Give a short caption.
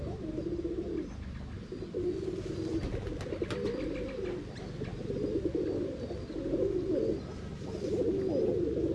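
Domestic pigeons cooing.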